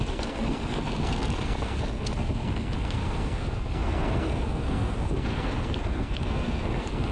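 Wind rushing over the microphone as a mountain bike descends a dirt trail at speed, with the tyres rolling over dirt and a wooden boardwalk and the bike rattling in short clicks.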